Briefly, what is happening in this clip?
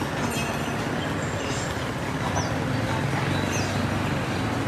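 Steady low rumble of a moving vehicle, with a few brief high-pitched squeaks.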